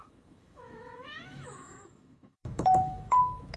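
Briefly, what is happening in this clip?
Kittens meowing.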